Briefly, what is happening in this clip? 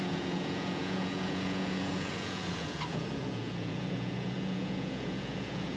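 An Austin 7 Ruby's small four-cylinder side-valve engine running as the car drives along, heard from inside the cabin.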